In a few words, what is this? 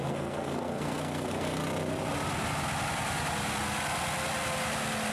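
truck engine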